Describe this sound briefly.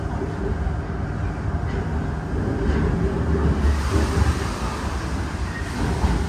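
Osaka Metro 30000 series subway train running at speed.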